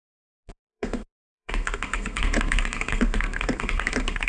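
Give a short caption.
Typing on a custom Ikki68 Aurora mechanical keyboard with lubed, filmed JWK Quartz linear switches, an aluminium plate, silicone gaskets and PBT keycaps.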